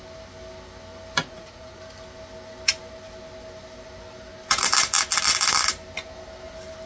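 MIG welder arc crackling for about a second as a tack weld goes onto a steel patch panel, after two short single clicks. A faint steady hum runs underneath.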